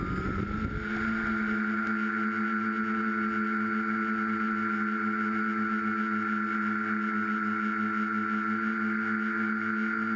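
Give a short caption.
A tricopter's three electric motors and propellers spinning up from rest.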